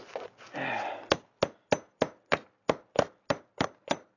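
Hammer driving a nail into a wooden board: about ten quick, even strikes, roughly three a second, each with a faint ring. They start about a second in and stop shortly before the end.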